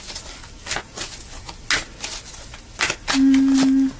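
A deck of tarot cards being shuffled by hand: a run of soft flicks with two sharper card snaps, one about halfway and one about three-quarters of the way in. Near the end a short steady hum from a woman's voice sounds over the shuffling.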